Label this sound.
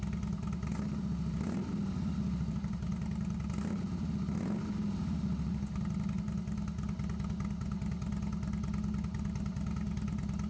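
motorcycle engine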